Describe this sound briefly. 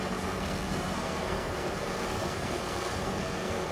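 MD 530F helicopter's turbine engine and five-blade main rotor running steadily as it hovers and moves slowly overhead with a load slung on a line.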